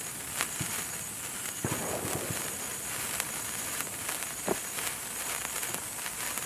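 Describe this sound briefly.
A 36-inch gold sparkler burning with a steady fizzing hiss and many small sputtering crackles.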